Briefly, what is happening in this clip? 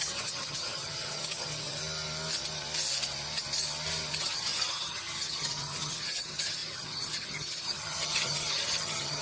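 Backpack brush cutter with a Honda GX four-stroke engine running at high revs, its metal blade swishing and chopping through dense weeds and brush. The engine note dips slightly now and then as the blade takes load.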